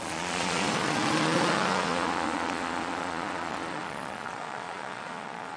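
A car driving past, its engine and tyre noise rising to a peak about one and a half seconds in, then slowly fading away.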